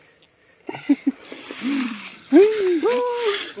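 About a second of near quiet, then a man's voice talking and making drawn-out exclamations.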